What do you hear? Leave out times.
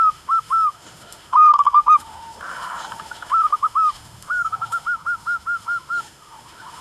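Zebra doves (perkutut) singing.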